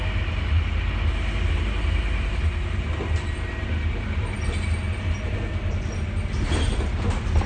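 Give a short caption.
Scania N230UD Omnidecker double-decker bus heard from inside the saloon while under way: a steady low engine and road rumble, with rattles from the fittings and a few sharp knocks as it goes over bumps.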